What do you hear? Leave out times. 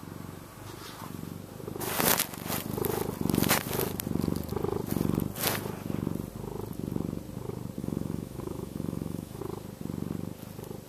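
Domestic cat purring steadily in even low pulses, close to the microphone.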